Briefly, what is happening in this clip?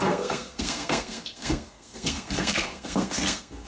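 Cardboard packaging being handled and pulled about inside a shipping box: a series of short scraping and rustling sounds, about eight in a row.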